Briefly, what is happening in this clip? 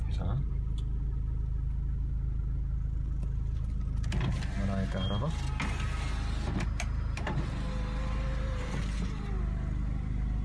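Air-conditioning blower rushing loudly over the low idle of a 1997 Honda Accord's 1.8-litre four-cylinder engine, with the AC blowing cold.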